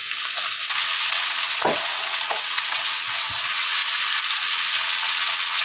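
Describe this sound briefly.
Sliced onions hitting hot oil in a karahi.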